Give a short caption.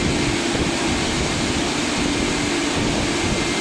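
Touchless car wash machine running.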